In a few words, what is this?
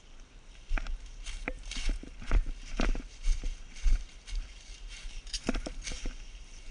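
footsteps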